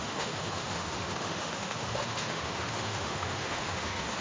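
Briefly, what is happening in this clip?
Gentle rain ambience: a faint, steady hiss of rain with scattered drop ticks.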